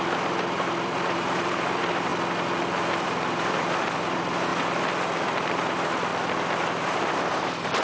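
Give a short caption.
Strong wind rushing over the camera microphone on a Harley-Davidson motorcycle at highway speed.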